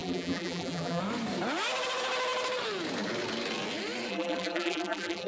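Dirt bike engines revving hard: the pitch climbs steeply about one and a half seconds in, holds high for about a second and falls back, then climbs and falls again.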